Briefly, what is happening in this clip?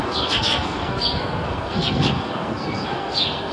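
House sparrows chirping.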